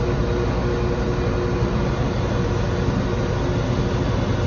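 KeyMe kiosk's key-cutting machine running steadily as it cuts a key blank: an even mechanical hum with a faint high whine joining about one and a half seconds in.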